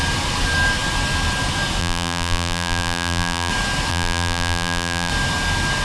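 Room tone: a steady low rumble with a faint, steady high-pitched whine.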